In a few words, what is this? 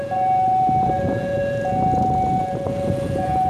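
crossing alarm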